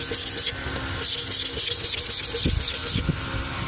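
Sandpaper on a rubber backing pad rubbed by hand over a bamboo piece in quick, even strokes, about ten a second. There is a short bout, a brief pause about a second in, then about two seconds more. It stops near the end, where a few soft knocks follow.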